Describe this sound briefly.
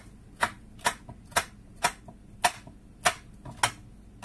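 Kitchen knife chopping through fruit onto a wooden cutting board.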